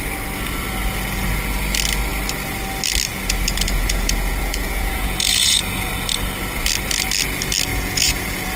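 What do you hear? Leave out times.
Small outboard kicker motor running steadily at trolling speed, a low even drone.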